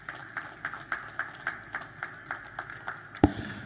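Hands clapping in a steady rhythm, about three or four claps a second, with one louder thump near the end.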